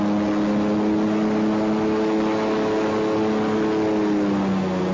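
Airboat engine and propeller running, a steady drone whose pitch dips slightly near the end and then picks back up.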